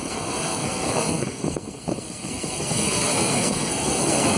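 Ocean surf breaking and washing up a sandy beach, with wind on the microphone. The wash dips about two seconds in, then builds again as a wave runs up the sand.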